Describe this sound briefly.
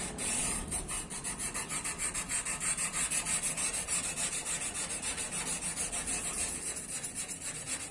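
Sandpaper strip rubbed by hand in fast, even back-and-forth strokes along a 5160 steel karambit blade, hand-sanding it toward a mirror polish.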